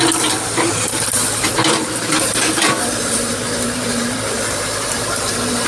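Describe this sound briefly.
Small tracked excavator's diesel engine running steadily, with repeated clanks, knocks and scraping as its bucket digs into soil and roots.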